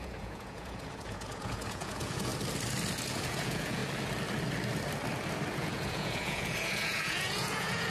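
Electric Lego train motors whirring and wheels running on plastic track as trains pass close by, loudest about three seconds in and again with a brief sliding whine about seven seconds in.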